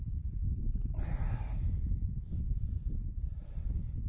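Wind rumbling on the microphone, and about a second in a short breathy sound from a ram as it presses and rubs its head against a wooden shepherd's crook.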